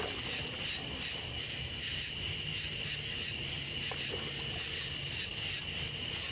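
Night-time insect chorus: crickets chirping in an even pulse of about three chirps a second over a steady high trill.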